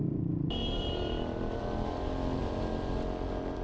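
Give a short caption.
Motorcycle engine running under the rider at low speed.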